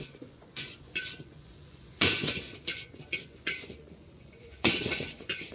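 Metal spatula and tongs clanging and scraping against a large wok as chowmein noodles are tossed over high heat. The wok rings briefly after each strike, in irregular clusters, loudest about two and four and a half seconds in, over a steady frying sizzle.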